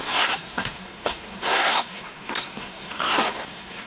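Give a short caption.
Forest ambience with a steady high insect trill.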